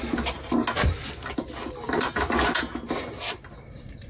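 Scattered metallic clicks and knocks from loosening the front axle nut by hand on a motorcycle's front wheel, several sharp taps in the first three and a half seconds, then dying away.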